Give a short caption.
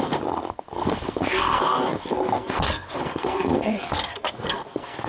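Boots crunching and scuffing in deep snow while a heavy log is heaved up by one end against a homemade sheet-metal skid sled, giving irregular scrapes and sharp knocks.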